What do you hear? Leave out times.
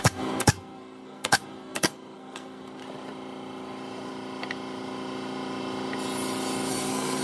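Pneumatic nail gun firing nails into hardwood box sides.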